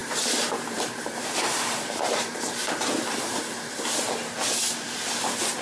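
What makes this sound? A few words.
exercise mat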